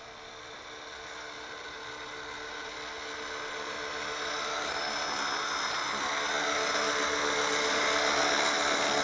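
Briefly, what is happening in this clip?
Model RC helicopter (JetRanger scale body) flying.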